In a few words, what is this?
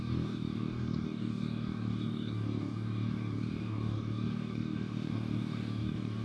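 engine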